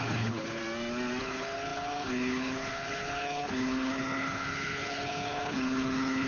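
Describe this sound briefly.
The 3.0-litre V10 of a 2001 Sauber C20 Formula One car at full throttle, heard from the onboard camera. Its pitch climbs through the gears at about 17,300 rpm, with five quick upshifts, each a short drop in pitch, and the gaps between them grow longer in the higher gears.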